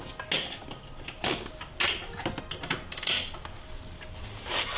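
Metal wrench clinking and clanking against the front control arm bolt as the bolt is loosened, about half a dozen irregular sharp strikes.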